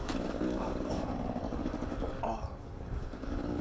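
KTM dirt bike engine running as it rides along a dirt track, its pitch rising and falling with the throttle. A sharp knock comes about a third of a second in.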